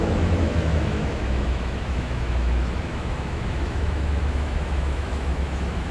Soundscapes > Urban
Busy Traffic With Low Planes Passing By And Subtle Bird Sounds
Recorded with Zoom H6 XY-Microphone. Location: Athens / Greece; on a balcony in Akadimias Steet in March 2025.